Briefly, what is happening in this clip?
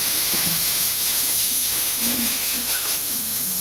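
Water from a garden hose spraying onto pigs in a pen: a continuous hissing spray with splashing against their backs and the floor as they are bathed.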